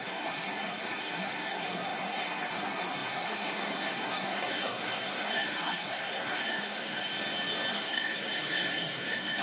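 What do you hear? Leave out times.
Steady machinery drone inside a steamship.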